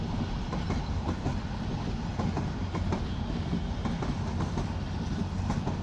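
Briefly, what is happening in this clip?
A Bangladesh Railway diesel-hauled intercity passenger train passes at low speed.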